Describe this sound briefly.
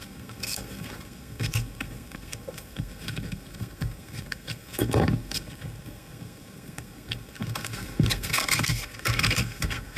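Small clicks, taps and scrapes of hands and tweezers working on a Sony WM-GX822 cassette Walkman's circuit boards, ribbon cable and metal-and-plastic case.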